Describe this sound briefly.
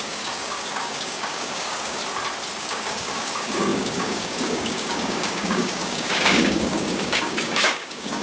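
Heavy rain pouring steadily onto pavement and grass in a thunderstorm.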